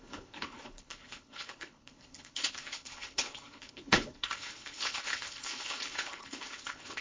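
Plastic wrapper of a Panini Mosaic cello-wrapped trading card pack crinkling as it is handled and opened. Scattered crackles give way to dense crinkling about two and a half seconds in, with one sharp snap midway.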